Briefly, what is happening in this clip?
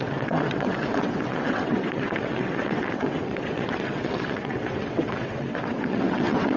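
Steady outdoor rushing noise with wind on the microphone.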